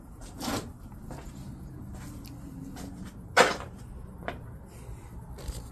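A few faint knocks and scuffs, with one sharp click about three seconds in that is the loudest sound.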